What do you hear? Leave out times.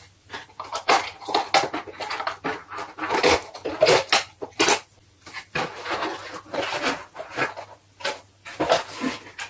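Cardboard toy box with a clear plastic window being handled and opened: irregular crinkling, scraping and sharp clicks, with short pauses between.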